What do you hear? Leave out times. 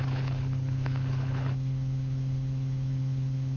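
Steady electrical hum on an old 1952 lecture tape recording.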